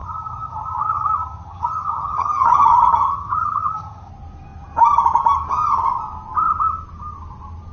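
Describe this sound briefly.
Local Indonesian zebra dove (perkutut) singing in a cage.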